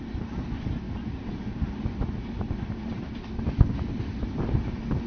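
Passenger train running at speed, heard from aboard a carriage: a steady rumble and rattle from the wheels and coach, with irregular sharp knocks from the wheels on the rail joints. The loudest knock comes a little under four seconds in.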